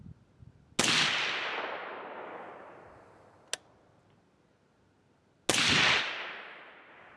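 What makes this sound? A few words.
rifle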